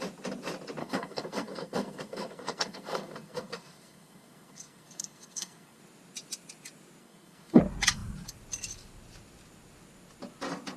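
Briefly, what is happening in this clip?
Hands working a plastic fender-well liner and its small fasteners: clicking, light clinking and plastic rubbing, in stretches.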